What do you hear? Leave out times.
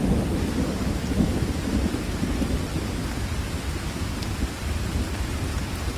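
A thunderstorm: steady rain with a low rumble of thunder that slowly dies away.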